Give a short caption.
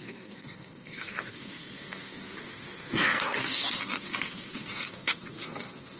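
Steady high drone of summer insects throughout.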